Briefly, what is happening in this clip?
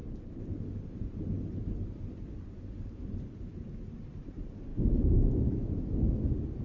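Low rumbling noise.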